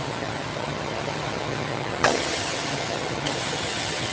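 Steady factory background noise, then about halfway through a sudden loud hiss of air that lasts about two seconds, starting afresh once partway, before cutting off near the end.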